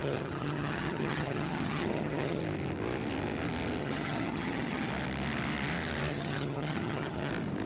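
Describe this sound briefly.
Racing ATV engines revving up and down, several at once, loud and continuous.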